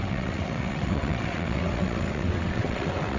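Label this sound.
jet engine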